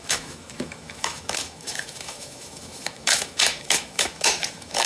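Tarot cards being shuffled by hand: sharp slaps and clicks of the cards against each other, sparse at first, then coming quicker and louder in the last two seconds.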